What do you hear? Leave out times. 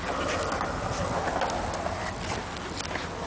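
Skateboards on concrete.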